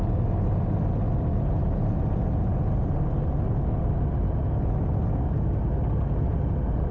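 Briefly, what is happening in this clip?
Steady drone of a JMB VL3 Evolution's piston engine and propeller, heard from inside the cockpit in level flight.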